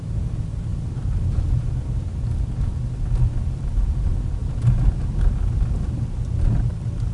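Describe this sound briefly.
Car engine and tyre noise while driving: a steady low drone.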